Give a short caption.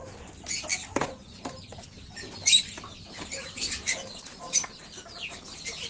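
Japanese bantam (Chabo) chickens clucking: many short, high calls scattered throughout, with a few louder ones.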